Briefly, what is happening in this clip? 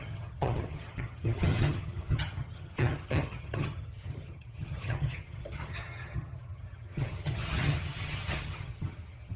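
Irregular thumps, knocks and scrapes of a person clambering in under a garage door and moving about among furniture.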